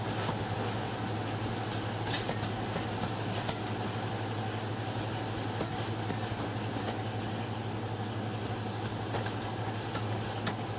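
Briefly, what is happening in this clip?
Diesel-electric locomotive engine running with a steady deep drone, heard through the open window of the carriage right behind it as the train rolls along. Scattered clicks of the wheels over rail joints sound through it.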